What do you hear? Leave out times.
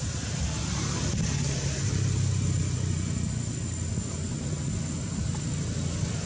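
Motor traffic running steadily.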